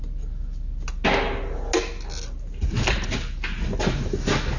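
Light metal clicks and scrapes of a small steel pin being worked into a serpentine belt tensioner to lock it, with one sharp click about two seconds in.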